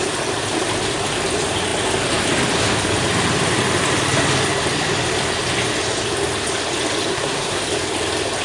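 Water pouring and splashing steadily into a plastic fish tub, churning the surface into froth.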